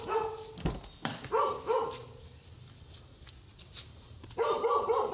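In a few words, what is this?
dog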